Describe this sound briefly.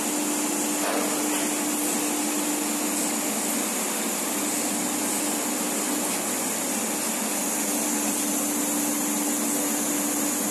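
Packaging-line machinery running with a steady hum.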